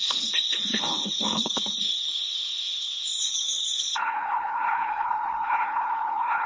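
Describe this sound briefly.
Steady high-pitched drone of a forest insect chorus, with scattered faint clicks and ticks.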